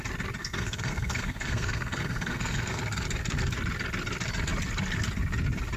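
Outboard motor of a small open fishing boat running steadily as the boat travels through choppy water, a low rumble with a faint steady whine above it.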